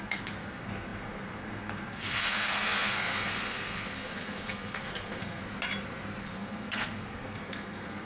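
A watery mustard paste is poured into hot oil in a steel kadai and sizzles loudly, starting suddenly about two seconds in and dying down over a couple of seconds. Before and after it, a metal spatula clinks and knocks against the pan as the paste is stirred.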